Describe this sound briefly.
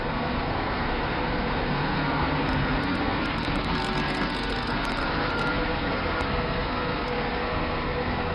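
Scania K124IB coach's rear-mounted diesel engine idling steadily, heard up close at the engine grille, with a steady whine over the engine noise.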